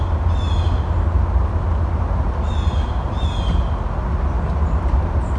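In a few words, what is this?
jay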